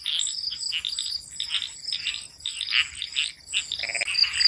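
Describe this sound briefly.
A chorus of frogs calling in repeated pulsed bursts over a steady, high-pitched trilling of crickets.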